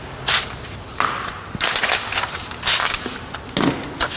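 Clear plastic paint protection film crinkling and rustling as it is handled, a run of short crackles, scrapes and clicks.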